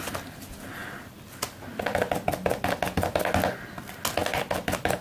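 Quick light taps of a small glue applicator dabbing on a plastic craft mat and paper die-cuts, stippling glue on, several taps a second, starting about one and a half seconds in with a short pause partway through.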